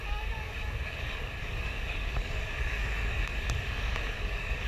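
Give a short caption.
Wind of paraglider flight rushing over an action camera's microphone.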